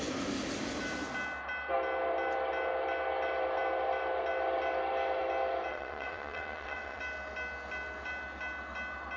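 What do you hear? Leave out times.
A Union Pacific freight train passing close by, a steady rush of wheel and rail noise. After a cut, a BNSF diesel locomotive's multi-chime air horn sounds two long blasts and one short blast, the opening of the grade-crossing signal, over a low engine rumble as the train approaches.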